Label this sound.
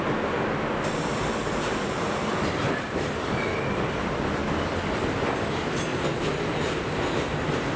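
subway train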